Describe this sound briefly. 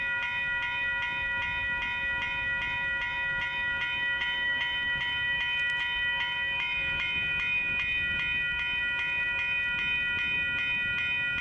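Railroad grade-crossing warning bell ringing continuously in rapid, evenly repeated strokes, with a low rumble underneath.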